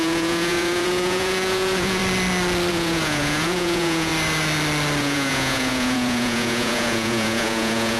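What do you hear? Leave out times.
Aprilia Extrema 125's two-stroke single-cylinder engine at racing speed, its pitch climbing and falling repeatedly as the bike accelerates and slows for corners, with quick breaks at the gear changes. Wind rush over the onboard microphone runs underneath.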